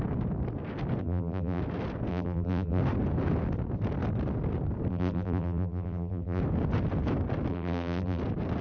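Sandstorm wind blowing hard across the microphone, a loud, continuous buffeting noise that rises and falls a little.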